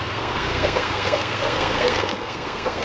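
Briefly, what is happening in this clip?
Motorcycle engine running at low revs while the bike crosses a shallow river, its pitch rising and falling a few times, over the steady rush of the river water.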